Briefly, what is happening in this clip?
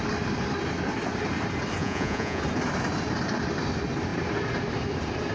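Empty open-top coal cars of a freight train rolling past close by: a loud, steady noise of steel wheels on rail, with a thin steady tone running under it.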